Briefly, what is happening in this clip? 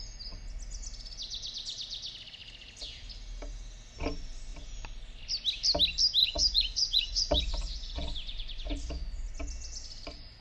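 Off-screen songbirds chirping in runs of quick, high, down-slurred notes.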